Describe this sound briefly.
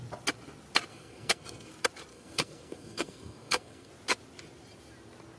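Steel digging bar jabbed repeatedly into dry, stony soil and crumbly rock.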